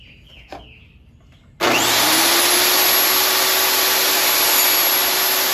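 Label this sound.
table saw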